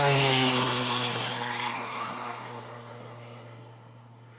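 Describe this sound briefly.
Airplane flying past.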